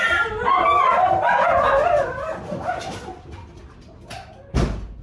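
Miniature schnauzer whining and yipping in wavering, high cries that fade out about two and a half seconds in, followed by a sharp knock near the end.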